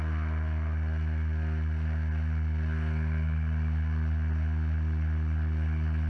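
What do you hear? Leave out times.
Pressure washer running steadily under load, a constant motor hum with the hiss of the water jet from the lance spraying onto the car's panels.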